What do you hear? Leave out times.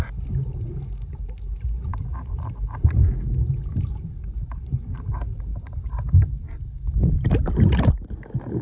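Muffled low rumbling and gurgling of water moving past an underwater action camera during snorkeling.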